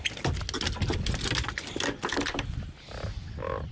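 Catfish flopping and slapping on a wet fiberglass boat deck: a quick irregular run of knocks and slaps. A few short, low, pitched tones come in near the end.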